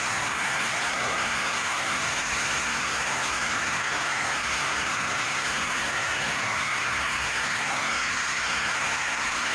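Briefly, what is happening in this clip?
Model trains running on plastic roadbed track: a steady whir of several powered diesel locomotive motors and the wheels of their cars rolling over the rails.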